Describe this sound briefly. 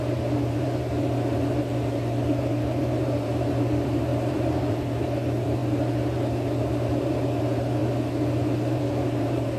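A fan running with a steady low hum, unchanging throughout.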